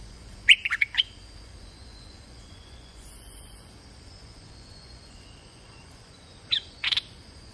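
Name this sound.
bulbul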